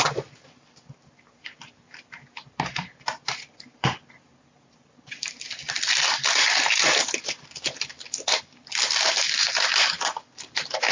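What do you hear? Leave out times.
Hockey trading card packs being torn open and the cards handled.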